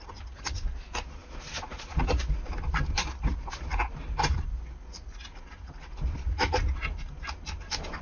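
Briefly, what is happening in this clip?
Irregular small clicks, ticks and scrapes of a screwdriver and plastic wiring connectors being worked loose inside the open battery deck of a Xiaomi electric scooter, over a low rumble of handling on the bench.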